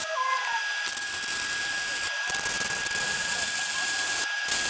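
Wire-feed welding arc crackling and sizzling as a bead is laid along steel angle iron, broken by a few brief pauses.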